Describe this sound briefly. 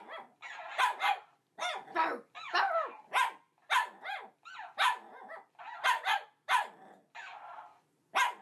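A Shih Tzu puppy barking at a sock monkey toy.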